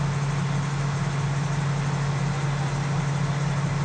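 Fire engine's diesel engine running with a steady low drone, heard from inside the cab.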